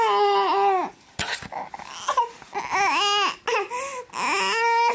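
Infant fussing and crying: three drawn-out, high-pitched wails of about a second each, with shorter whimpers between them.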